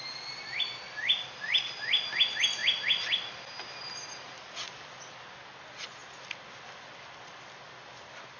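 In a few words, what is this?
bird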